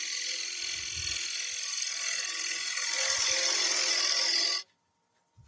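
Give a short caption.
Wood lathe spinning a lid while a turning gouge cuts its small knob.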